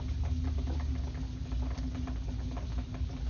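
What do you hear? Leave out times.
Food sizzling in a pan: a steady fine crackle with many small ticks, over a low steady hum.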